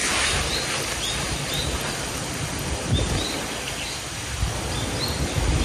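Outdoor ambience: a steady hiss and low rumble, with a short high chirp repeating about twice a second, typical of a small bird or insect calling.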